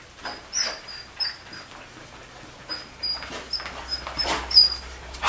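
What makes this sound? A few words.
dog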